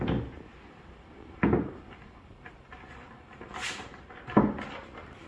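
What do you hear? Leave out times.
About five separate wooden knocks and bumps as flat-pack furniture parts are handled and set down.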